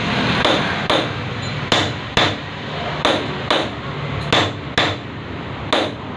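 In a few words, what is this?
hammer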